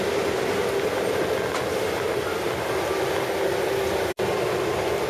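Steady airliner cabin noise: a constant rumble and rush of air with a steady hum in it, cut off for an instant about four and a half seconds in.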